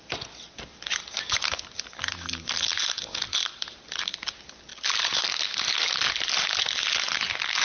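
Foil Pokémon booster pack wrapper crinkling and tearing as it is opened by hand. A dense run of crackles grows much louder suddenly about five seconds in and stops just before the end.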